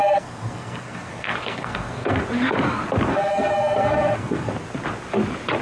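A telephone ringing twice with a pulsing, trilling ring: a short burst at the start and a longer one of about a second midway. Knocks and clatter come between the rings, and there is a louder clunk near the end as the phone is picked up.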